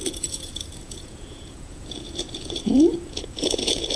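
Glass bead necklace and costume jewelry clinking and rattling as they are handled and laid down on the pile: scattered light clicks, a cluster near the start and more through the second half.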